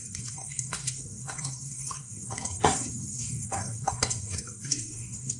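Steel ladle stirring thin soup in an aluminium pot: faint, irregular clinks and taps of the ladle against the pot over soft sloshing of the liquid.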